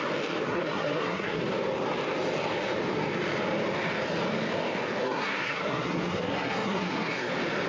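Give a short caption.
Harrier jump jet's Rolls-Royce Pegasus vectored-thrust turbofan running loud and steady as the jet hovers.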